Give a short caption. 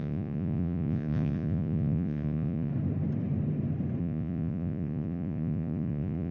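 Steady drone of a truck travelling at motorway speed on a wet road.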